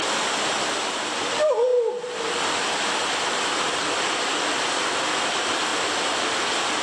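Steady, loud rush of water in an underground cave stream, heard close. About one and a half seconds in it breaks off briefly under a short vocal sound.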